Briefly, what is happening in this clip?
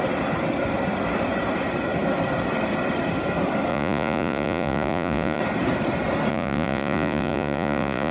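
A freight train's container wagons rolling past at close range.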